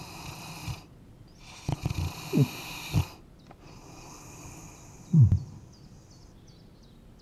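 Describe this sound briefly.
A sleeping dog snoring.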